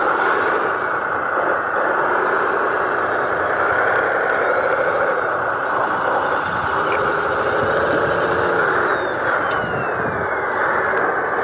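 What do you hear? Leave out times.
Radio-controlled model dump trucks driving, their electric motors and gearboxes giving a steady whine that rises and falls in pitch with the throttle.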